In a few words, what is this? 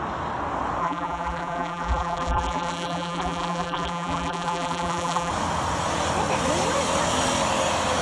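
go-kart engine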